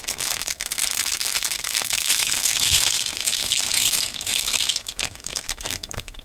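A small clear plastic bag of Lego bricks crinkling and crackling as it is torn open and emptied. The crinkling thins out to a few clicks about five seconds in.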